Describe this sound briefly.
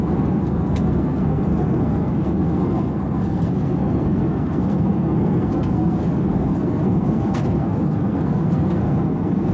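Steady cabin noise of a Boeing 737-800 at cruise, heard inside the cabin: a constant low rush of airflow and engine noise.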